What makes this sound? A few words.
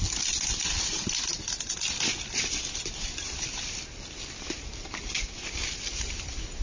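crinkling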